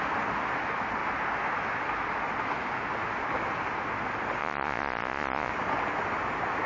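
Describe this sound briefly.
Steady road traffic noise, an even wash of tyres and engines from a stream of passing cars.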